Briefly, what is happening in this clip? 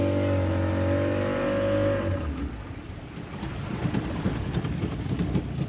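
Speedboat outboard motor running at a steady speed.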